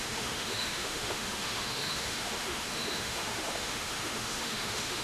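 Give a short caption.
A small forest brook running and trickling steadily over rocks.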